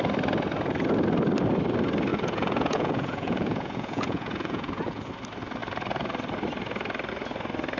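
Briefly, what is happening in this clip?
Bell 412 helicopter hovering low, its four-blade main rotor beating in rapid, even pulses.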